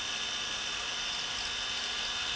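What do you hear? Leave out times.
Cordless drill running at a steady speed, spinning a small brass rivet in its chuck while sandpaper is held against it to polish the rivet.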